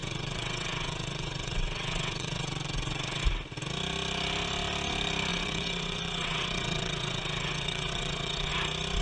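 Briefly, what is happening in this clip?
Motorcycle engine running steadily as the bike is ridden slowly over a slippery dirt road.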